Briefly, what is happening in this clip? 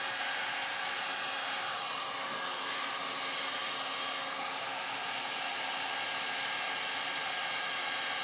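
Handheld electric heat gun running, a steady loud blowing whir as it is played over wet resin/paint pours.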